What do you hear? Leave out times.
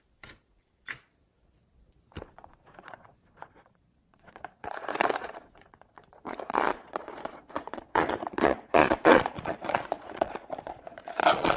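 Slime being handled by hand.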